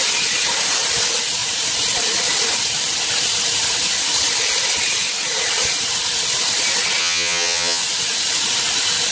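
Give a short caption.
Belt grinder running with a steel knife blade held freehand against the moving abrasive belt, grinding a bevel: a steady, even hiss.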